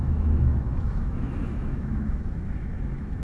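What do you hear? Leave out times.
Electric beach cruiser rolling over loose desert gravel, with a steady low rumble of tyre noise and wind on the microphone.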